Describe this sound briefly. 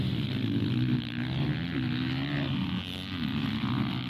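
A pack of motocross dirt bikes racing past. Several engines are revving and shifting at once, and their pitches rise and fall with the throttle.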